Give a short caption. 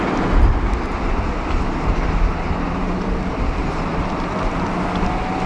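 Heavy diesel excavator running steadily in a quarry, a dense low rumble with a faint engine hum.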